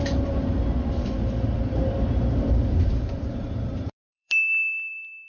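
A low, steady rumble that cuts off suddenly, then, after a brief silence, a single high ding that rings on and fades away.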